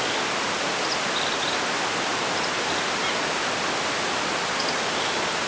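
Steady, even hiss of open-air ambience, with a few faint, short high chirps from birds scattered through it.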